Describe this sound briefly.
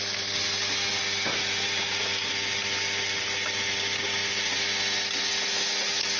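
Automated MCB box clamping and screw-driving machine running, with its vibratory bowl feeder feeding screws. It makes a steady low buzz with a high hiss over it, unchanged throughout.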